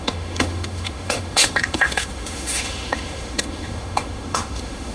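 A small hatchet's blade striking a thin stick of wood held upright on a stump: a string of about a dozen light, sharp knocks at an uneven pace.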